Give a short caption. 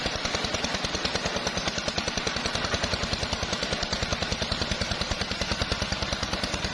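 Engine-driven portable circular-saw sawmill running steadily as its blade cuts lengthwise through a log. The engine's fast, even pulsing sits under the noise of the blade in the wood.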